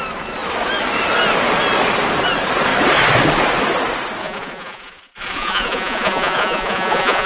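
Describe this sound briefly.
Ocean surf.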